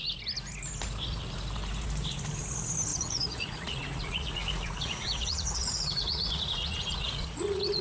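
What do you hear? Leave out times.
Several forest birds chirping and trilling high and busily.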